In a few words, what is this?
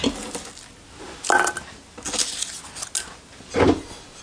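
pouring liquid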